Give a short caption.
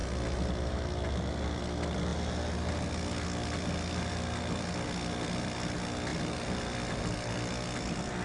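Bicycle-driven cotton candy machine spinning: a continuous mechanical whir.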